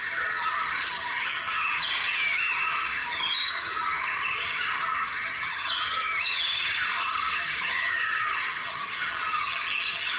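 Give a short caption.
A dense chorus of many small songbirds chirping and twittering over one another, with short whistled notes and quick downward-sweeping calls.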